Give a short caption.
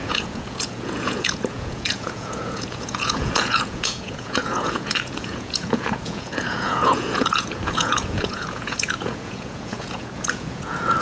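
Close-miked chewing and biting of rotisserie chicken: irregular wet mouth clicks and smacks throughout.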